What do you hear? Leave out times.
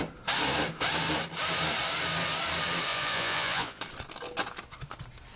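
Cordless drill spinning a cone sanding tool (sandpaper on a 45-degree cone) against the top edge of a Yamaha 701 cylinder bore, chamfering it: a motor whine with abrasive hiss that wavers under load. It runs in a few short bursts.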